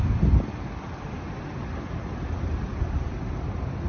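Car and traffic noise through a dashcam microphone: it cuts in suddenly as a steady low rumble under a hiss, with a brief louder low thump about half a second in.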